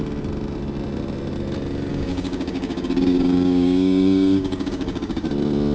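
Rieju MRT 50's 50 cc two-stroke engine pulling under way, restricted to 25 km/h and held at high revs by its short gears. The revs climb and get louder past the middle, then drop back about four and a half seconds in.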